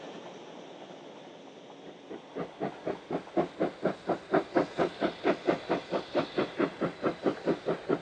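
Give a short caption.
Single-chimney BR Standard Class 9F 2-10-0 steam locomotive working a goods train up the bank, its chimney exhaust beating at a quick, even rhythm.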